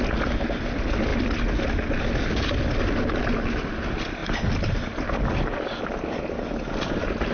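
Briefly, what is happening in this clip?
Mountain bike descending a rough singletrack: wind buffeting the action camera's microphone, with tyres running over stones and the bike rattling and knocking over bumps throughout.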